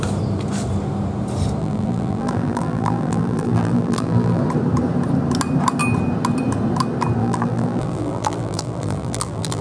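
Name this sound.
chopsticks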